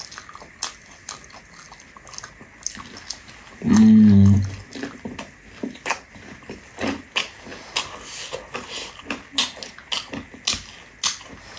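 A mouthful of chatpate, the crunchy spicy puffed-rice snack, on a fried crisp being bitten and chewed close to the microphone: many small, irregular crunches. A brief hummed voice sound comes about four seconds in.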